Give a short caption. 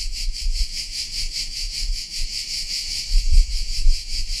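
Cicada chorus.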